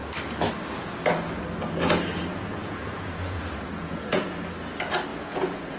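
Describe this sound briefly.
Clicks and knocks from a camcorder being handled and fitted onto the head of a microphone stand arm.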